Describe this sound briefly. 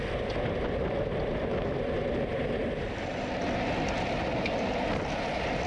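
Steady vehicle noise with wind rushing over the microphone, as from a camera moving at speed along the road.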